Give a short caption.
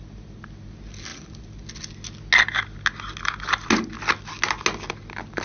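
Slime add-ins being handled and tipped into a glass bowl: plastic containers and sequins making scattered clicks, taps and crinkling rustles.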